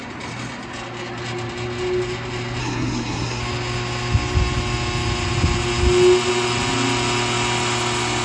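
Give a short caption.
Contactor of a 2004 Carrier condensing unit pushed in by hand with a few clicks.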